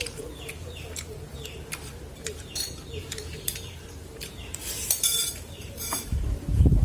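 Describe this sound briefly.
Wooden chopsticks clicking and scraping against a ceramic rice bowl and plate while eating, with birds chirping in the background.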